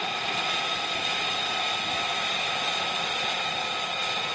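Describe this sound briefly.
F-35B Lightning II jet engine running on the ground, a steady high whine over a rushing hiss.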